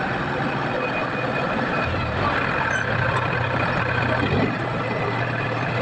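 Diesel engine of a tractor-mounted hydraulic grab loader running steadily while the grab works. Its low hum strengthens for a couple of seconds from about two seconds in.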